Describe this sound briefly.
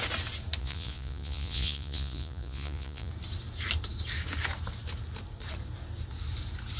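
Paper leaflets and a card packaging insert rustling, sliding and clicking as gloved hands handle them, in scattered short bursts over a steady low hum.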